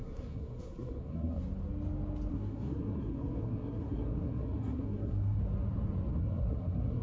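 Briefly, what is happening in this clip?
Volvo B9TL double-decker bus under way, its 9.4-litre Volvo D9B diesel engine and ZF EcoLife automatic gearbox running with a low rumble and a steady whining tone.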